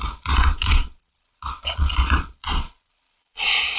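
Two short bursts of typing on a computer keyboard, followed near the end by a soft breath.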